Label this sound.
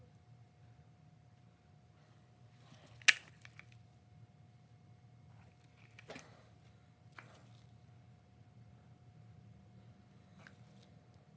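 handling noise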